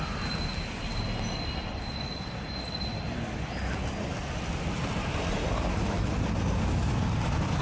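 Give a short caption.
Street traffic ambience: a steady low rumble of passing vehicles, with short vehicle-horn toots now and then.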